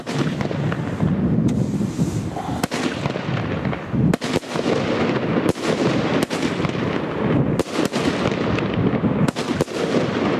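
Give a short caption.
Gaoo 'Cyclone' 19-shot consumer firework battery firing.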